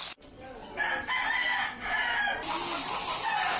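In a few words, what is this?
chicken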